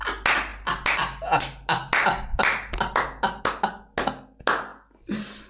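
A man laughing and clapping his hands over and over, about three claps a second, dying away near the end.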